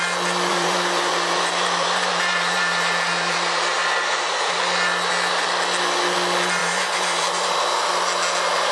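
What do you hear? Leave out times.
Porter-Cable router running and cutting wood while following a template to rout the recess for a router plate in a table top.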